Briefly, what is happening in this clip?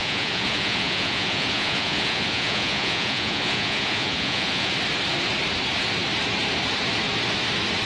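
Steady, loud rushing hiss of running industrial machinery, a fan, conveyor and hydraulic baler, with no change in pitch or level and no separate knocks.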